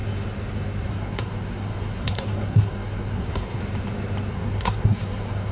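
A few faint, irregular clicks from a computer mouse, spread over several seconds, over a low steady hum.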